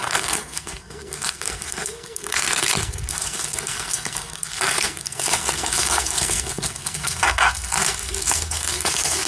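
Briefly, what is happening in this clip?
Plastic packaging crinkling and rustling in irregular bursts, with some tearing, as a plastic courier mailer bag is opened and bubble wrap is pulled out.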